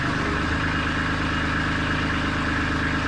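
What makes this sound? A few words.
tractor engine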